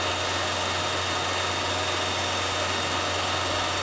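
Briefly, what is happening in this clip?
A film projector running with a steady whir, over a constant low hum and hiss.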